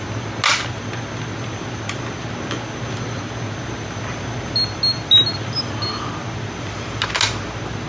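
Sharp clicks from handling a Power Rangers morpher toy: one about half a second in and a quick double click near the end, with a run of five short, faint high beeps in between.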